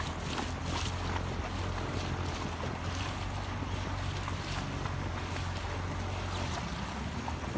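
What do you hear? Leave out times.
Wind buffeting the microphone over water rushing and splashing along a small inflatable boat's hull, with the boat's engine running steadily underneath, its hum shifting slightly in pitch a few times.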